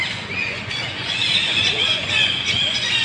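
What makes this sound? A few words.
monkey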